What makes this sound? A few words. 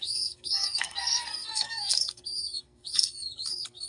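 pigeon squab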